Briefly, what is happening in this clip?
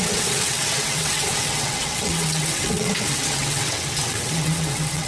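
Hot oil sizzling in an aluminium pot as green onions, ginger, green chillies and ground spices fry, with a spatula stirring and scraping a few times. A low steady hum runs underneath.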